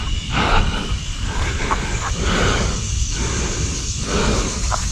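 A man breathing audibly near the microphone, soft breaths in and out roughly every second or so.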